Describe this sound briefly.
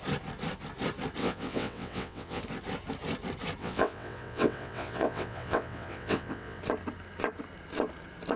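Ripe tomatoes rubbed against a stainless-steel box grater over a steel bowl.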